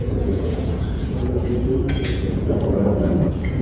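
Light clink of white ceramic tableware, china knocking against china, about two seconds in, with a fainter clink near the end. Behind it runs a steady murmur of indistinct voices.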